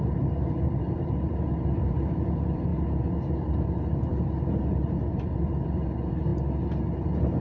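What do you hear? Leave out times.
Steady engine and tyre noise heard from inside the cabin of a moving vehicle on the highway.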